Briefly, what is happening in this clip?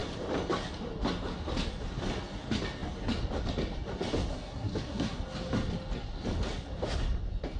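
Railway train running on the track, its wheels clattering over the rails in a rapid, irregular stream of clicks over a steady low rumble.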